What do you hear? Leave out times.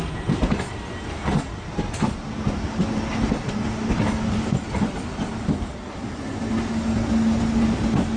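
Mainline electric multiple unit (MEMU) train running past.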